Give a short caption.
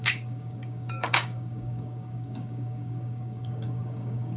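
Crab leg shells being cracked and snapped apart by hand.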